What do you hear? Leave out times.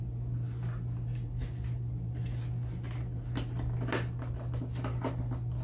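Cardboard packaging and small smartwatch parts handled during an unboxing: scattered light rustles and clicks over a steady low hum.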